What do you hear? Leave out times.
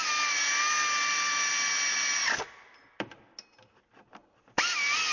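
Handheld power tool spinning the power steering pump's mounting bolts through the holes in the pulley. It runs as trigger pulls: two quick blips.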